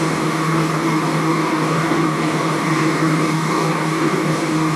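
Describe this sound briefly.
Steady machine hum, like a running fan or motor, over an even hiss.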